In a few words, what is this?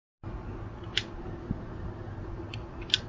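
revolver loading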